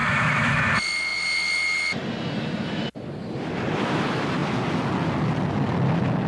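Steady rushing noise of a jet airliner's engines, with a low rumble underneath. A single steady high tone sounds for about a second near the start, and the noise drops out for an instant about three seconds in.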